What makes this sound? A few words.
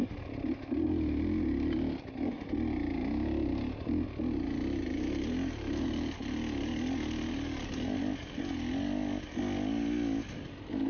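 dirt bike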